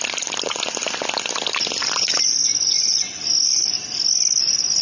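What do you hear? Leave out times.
Water pouring and splashing from a small homemade pump's outlet pipe into a clay pot.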